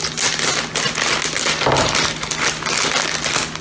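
Thin plastic bag of Lego pieces crinkling and rustling in the hands as it is cut open with scissors, in a rapid irregular crackle.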